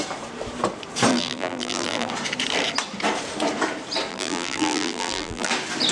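Pigeons stirring and flapping, with a stream of rustling and clattering noises and short high chirps scattered through.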